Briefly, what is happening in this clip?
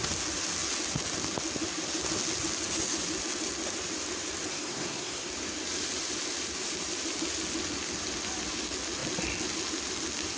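Ginger-garlic-cumin-coriander paste sizzling steadily in hot mustard oil with browned onions in a steel kadai.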